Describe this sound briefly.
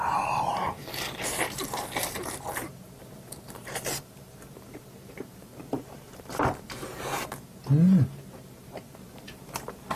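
Close-up chewing and biting of a barbecued chicken drumstick, with wet, crackly mouth noises and an occasional sharp click.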